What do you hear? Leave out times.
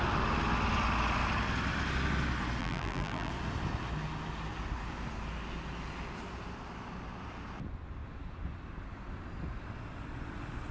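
Diesel buses driving past with engine and tyre noise.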